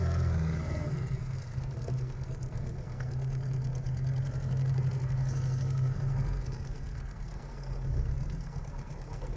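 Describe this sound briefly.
Outboard motor of a small open boat running steadily under way.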